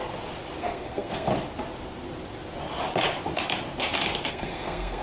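Scattered light knocks and taps of small wooden pieces being set down, shifted and pressed together on a wooden plaque. The sharpest knock comes a little before three seconds in, followed by a quick cluster of taps.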